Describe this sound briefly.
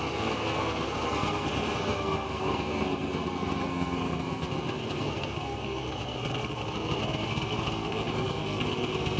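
Snowmobile engine running steadily at low speed.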